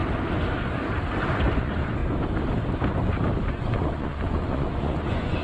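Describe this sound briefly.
Steady wind buffeting on the camera's microphone while riding a bicycle at speed on asphalt, with faint scattered ticks over the top.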